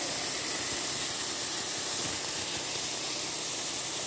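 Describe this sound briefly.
Petrol-engine-driven feed chopper running steadily at constant speed, the engine note even throughout.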